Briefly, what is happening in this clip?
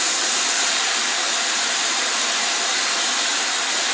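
Steam locomotive 70013 Oliver Cromwell, a BR Standard Class 7 Britannia Pacific, hissing steadily as steam escapes.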